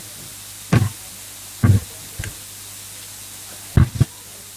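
Half a dozen short, irregular knocks and thumps, the loudest about three and a half seconds in, over a faint steady low hum.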